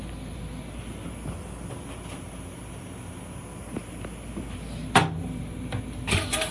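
Steady low rumble inside a Long Island Rail Road M7 car's restroom, with one sharp loud clunk about four and a half seconds in and a quick cluster of knocks a second later, after which a few steady tones come in near the end.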